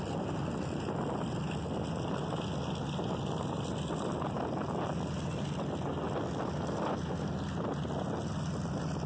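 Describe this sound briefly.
Several propeller aircraft radial engines running steadily at warm-up, a dense continuous drone with no revving.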